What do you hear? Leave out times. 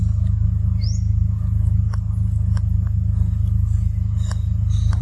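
Forest ambience over a steady low hum.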